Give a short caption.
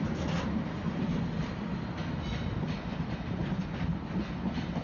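Intermodal freight train's container flat wagons rolling past close by: a steady rumble with the wheels clattering over rail joints.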